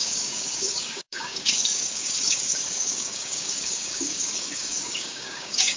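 Bathroom tap running into a sink in a steady hiss while hands splash water onto a face, with a few sharper splashes near the end. The sound cuts out for an instant about a second in.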